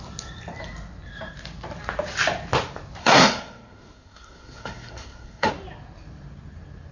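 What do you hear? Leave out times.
Irregular knocks and clatter of kitchen utensils and dishes being handled, about seven in all.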